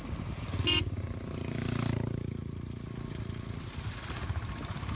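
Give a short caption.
Motorcycle on the move, its engine under heavy wind buffeting on the microphone.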